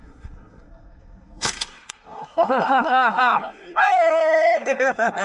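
A single shotgun shot about one and a half seconds in, followed by excited shouting and laughter with one long held whoop.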